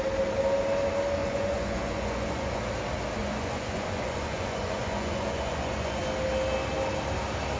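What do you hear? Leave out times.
Commercial front-loading washing machine spinning its drum: a steady rushing hum with a faint motor whine that climbs slowly in pitch and grows a little louder as the spin builds.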